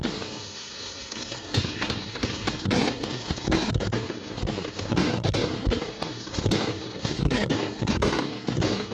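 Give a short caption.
Fireworks display: a rapid, continuous run of bangs and crackling from bursting shells.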